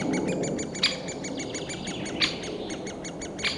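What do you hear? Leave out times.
Great spotted woodpecker giving its sharp, single 'kik' warning call over and over at uneven intervals, sometimes several in quick succession.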